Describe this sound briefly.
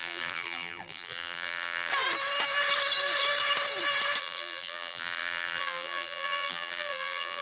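Cordless electric die grinder with a burr grinding out an oil passage in a Toyota 1G-FE cast-iron engine block, enlarging it for better oil flow. A high whine whose pitch wavers under load.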